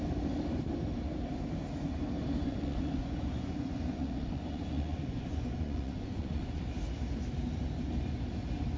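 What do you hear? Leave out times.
Railway cars rolling steadily past on the track, a continuous rumble.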